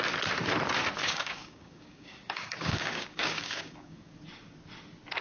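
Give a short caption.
Sheets of paper rustling and crinkling close to a desk microphone as they are lifted and turned over, in three short bouts with pauses between.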